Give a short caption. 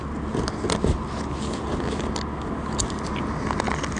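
Nylon tent fabric rustling, with scattered small clicks and scrapes as a carp tent's vestibule is fastened at its base, over a steady low hum.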